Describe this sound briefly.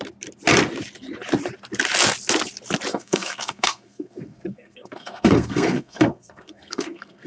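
A trading-card box and its wrapped pack being handled and opened: irregular crinkling, rustling and tearing of the packaging, with sharp clicks and knocks throughout.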